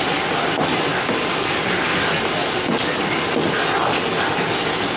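Rice and split peas being stirred in a stainless steel pot with a wooden spoon, with four sharp knocks of the spoon against the pot over a faint steady hiss.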